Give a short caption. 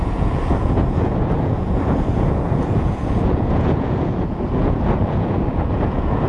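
Heavy wind buffeting on an action camera's microphone as a mountain bike rolls along a paved road at speed.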